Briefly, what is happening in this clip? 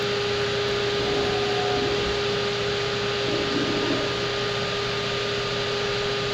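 Steady electric hum and whine of a running pottery wheel.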